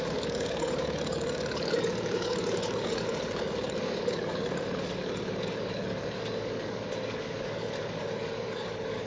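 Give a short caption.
Eschlböck Biber 78 wood chipper and the tractor driving it, running steadily under load while chipping whole branches, with irregular louder cracks and surges as wood goes through the drum.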